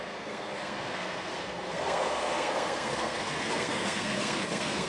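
Mitsubishi Lancer Evolution rally car's turbocharged four-cylinder engine running hard as the car approaches at speed on gravel, with the noise of the car and its tyres building into a loud, steady rush about two seconds in.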